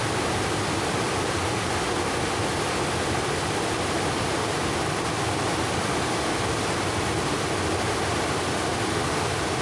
夢谷瀑布, 仁愛鄉南豐村, Nantou County - waterfalls
Waterfalls
Zoom H2n MS+XY +Sptial Audio
Nantou County, Taiwan, 13 December 2016